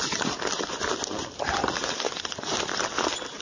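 Crackly rustling and crinkling close to the microphone: handling noise as the phone is moved about.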